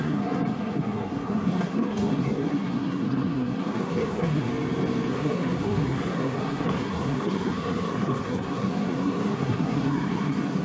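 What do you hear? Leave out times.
ADL Trident double-decker bus's diesel engine and transmission heard from inside the passenger saloon while underway: a steady drone with a whine that slides slowly in pitch as road speed changes, and a few short rattles from the body.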